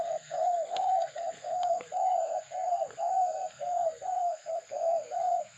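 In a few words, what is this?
dove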